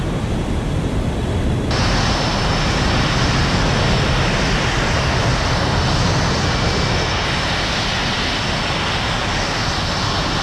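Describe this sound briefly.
Jet aircraft engines running: a steady, dense rush of noise.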